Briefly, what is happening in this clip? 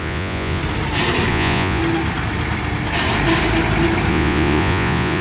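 Volvo EW145B wheeled excavator's diesel engine running steadily, with a whine that comes and goes as the boom and bucket are worked.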